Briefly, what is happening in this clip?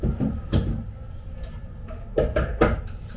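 Knocks and clunks of wooden boards and objects being handled and set down on a wooden cupboard.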